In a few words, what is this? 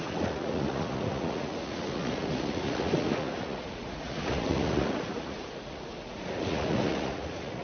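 water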